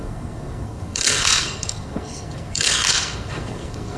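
Still-camera shutters firing twice, about a second and a half apart, each time as a quick double click.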